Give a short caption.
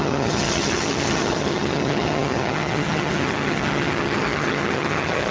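Paris Métro trains in a vaulted underground station.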